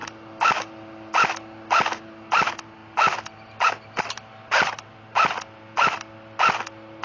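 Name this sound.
airsoft gun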